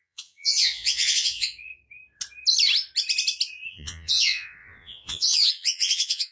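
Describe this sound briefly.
White-rumped shama (murai batu) singing.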